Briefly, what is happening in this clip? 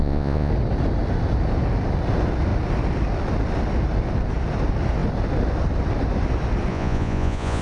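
Rushing wind noise from the airflow over the onboard camera of a Phoenix 2000 RC glider gliding with its motor off.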